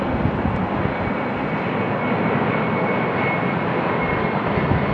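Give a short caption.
Airbus A320-212 jet engines (CFM56) on landing approach.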